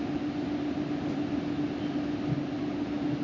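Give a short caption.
Kitchen clatter.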